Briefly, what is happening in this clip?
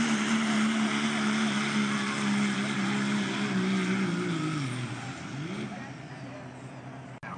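Diesel pickup trucks in a 3.0 diesel truck-pulling class.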